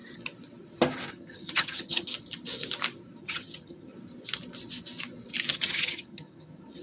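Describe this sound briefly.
Small sponge dabbing gold paint through a stencil onto paper.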